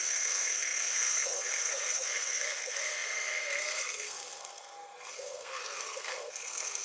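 A toy RC excavator's small electric motors whine as it digs, lifts and swings its bucket, the pitch rising and falling as each motion starts and stops. A high steady whine runs through the first half and dies away about four and a half seconds in.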